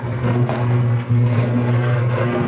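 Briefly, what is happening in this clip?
Substation transformer failing and burning.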